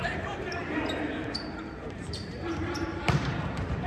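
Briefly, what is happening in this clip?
Men's indoor volleyball rally in a large hall: repeated sharp hits of the ball over players' voices.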